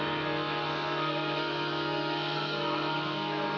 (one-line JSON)
{"title": "Middleton Light Railway - Middleton Light Railway 1758", "description": "The worlds oldest working railway", "latitude": "53.77", "longitude": "-1.54", "altitude": "37", "timezone": "GMT+1"}